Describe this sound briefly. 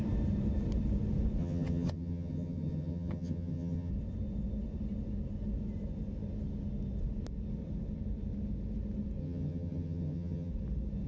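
Steady low rumble of jet engines and airflow inside the cabin of an Airbus A321neo airliner.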